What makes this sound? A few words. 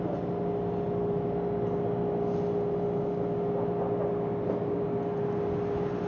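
machine hum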